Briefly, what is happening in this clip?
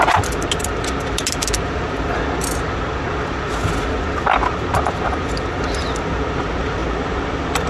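Small steel lock parts of an antique muzzle-loading boot pistol clicking and clinking as the lock is reassembled by hand: scattered sharp clicks, in small clusters.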